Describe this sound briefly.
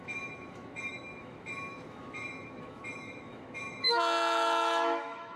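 EMD SW8 switcher locomotive running loud right alongside.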